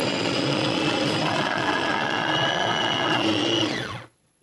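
Electric mini food chopper's motor running steadily, its blade chopping almonds and dried fruit. About four seconds in, it winds down in pitch and stops.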